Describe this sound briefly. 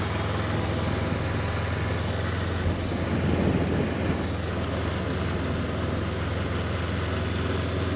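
Honda CB500X's parallel-twin engine running while riding, with steady wind noise.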